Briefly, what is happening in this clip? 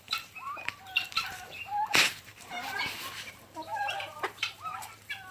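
Flock of chickens clucking and calling over one another in many short calls.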